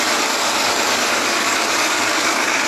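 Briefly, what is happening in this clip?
An old truck's engine running steadily at close range as the truck rolls slowly.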